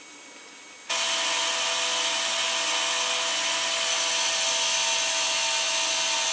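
Electric belt grinder running with a steady high whine over a hiss as the end of a steel threaded rod is ground against the belt, throwing sparks. It starts and stops abruptly, a little louder about halfway.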